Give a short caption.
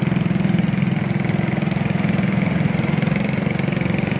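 Small motorcycle engine running steadily while riding in slow traffic.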